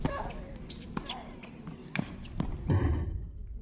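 Tennis rally: sharp hits of the racket on the ball, about a second apart, with short grunts from a player on her shots.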